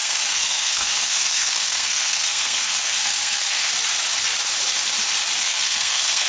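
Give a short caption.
Sliced potatoes frying in oil in a nonstick pan: a soft hiss while the glass lid is on.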